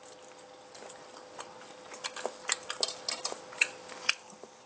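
Scattered light clicks and taps from eating and handling food at the table, over a faint steady hum.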